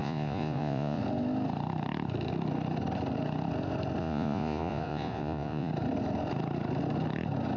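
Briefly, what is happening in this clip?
Off-road dirt bike engine running under load on a trail ride, revving up and falling back with the throttle again and again.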